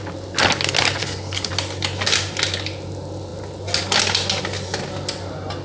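Plastic flour packet crinkling and clicking in scattered bursts as the last of the gram flour is shaken out of it into a kadai, then set down about four seconds in.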